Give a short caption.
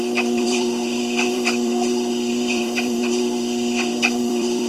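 Electric treadmill running with a steady motor hum while someone walks on it, with faint irregular ticks over the hum.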